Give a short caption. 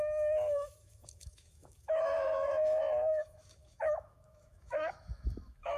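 Beagles baying on a rabbit's scent trail: two long drawn-out bawls.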